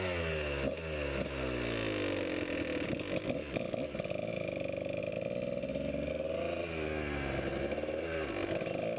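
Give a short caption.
Dirt bike engine idling steadily.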